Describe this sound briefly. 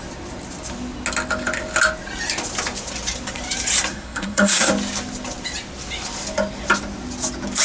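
Cordless drill-driver running in short bursts as it drives screws into an electric water heater's bottom cover, with small clicks and knocks of handling between bursts.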